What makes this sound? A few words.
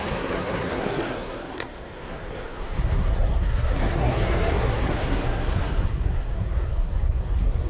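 ocean surf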